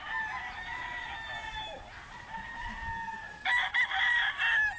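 Gamefowl roosters crowing: one long crow carries through the first couple of seconds, and another louder crow comes about three and a half seconds in.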